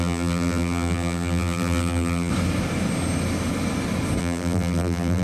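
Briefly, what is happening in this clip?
Diesel engines of large John Deere four-wheel-drive tractors running steadily under load as they push and pack a corn silage pile with front blades.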